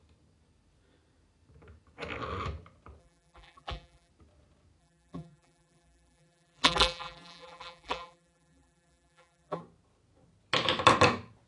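Scattered knocks, clicks and clatters a second or two apart, with the loudest, a sharp hit, about six and a half seconds in and a busier run of clatter near the end.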